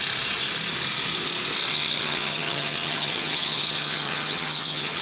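Sandpaper rubbed by hand over a plastic headlight lens to cut back its oxidised, clouded surface, heard as a steady hiss.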